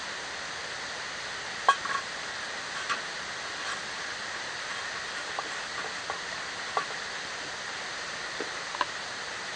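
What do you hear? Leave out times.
Steady rushing of flowing river water, with scattered sharp clicks and clinks of metal cookware being handled on a small wood-burning box stove.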